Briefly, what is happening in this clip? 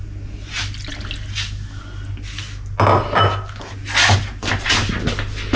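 Kitchenware clattering.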